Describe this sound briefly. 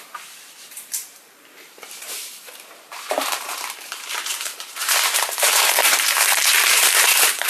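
Clear plastic packaging crinkling as it is handled: a plastic bag stuffed with small sealed packets of diamond-painting drills being lifted and turned over.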